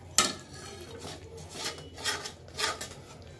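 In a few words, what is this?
spatula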